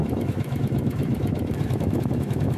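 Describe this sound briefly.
Embroidery machine stitching steadily: a fast, even run of needle strokes over the hum of its motor.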